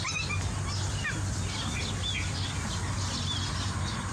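Small birds chirping in short high calls over a steady low hum, the loudest a few gliding squeaks in the first second and a half.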